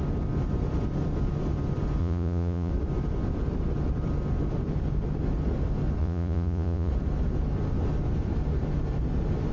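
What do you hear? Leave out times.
Boat's outboard motor running at speed, a steady drone mixed with wind on the microphone and water rushing past the hull.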